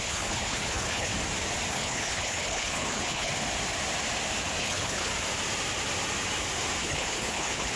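A large waterfall's steady roar of rushing, falling water.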